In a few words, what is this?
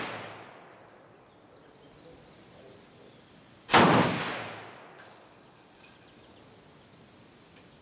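rifle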